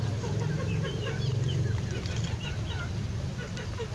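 Kampung chickens clucking quietly, with many short high chirps scattered throughout.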